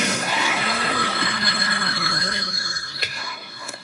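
A person drawing a big, deep breath through the mouth, followed by a steady high ringing of several pitches at once that fades out, and a single click near the end.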